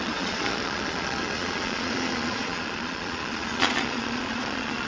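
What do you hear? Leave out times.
Wacker Neuson compact wheel loader's diesel engine running under hydraulic load, its pitch rising and falling several times as it lifts and carries a bucket of debris.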